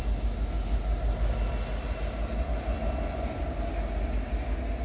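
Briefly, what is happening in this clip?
Loaded BNSF coal train rolling past with a steady low rumble of wheels on rail, its SD70ACe distributed-power locomotives running at the rear.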